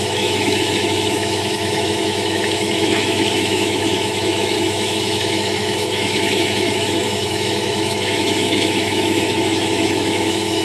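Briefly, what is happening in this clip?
Water running steadily from a wall tap and splashing on the tiled floor as hands and forearms are washed in the stream, over a steady hum.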